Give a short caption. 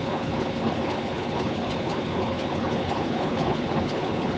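Rhaetian Railway Ge 6/6 I 'Crocodile' electric locomotive running on narrow-gauge track: steady wheel-on-rail running noise with a steady hum underneath.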